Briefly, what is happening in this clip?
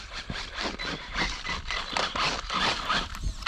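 Axial RYFT RC rock bouncer's Pro-Line Black Mamba tyres spinning and digging into loose sand.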